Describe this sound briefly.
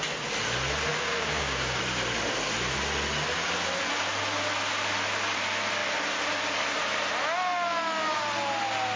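Vintage fire engine driving by, its engine note rising and falling as it pulls up the slope.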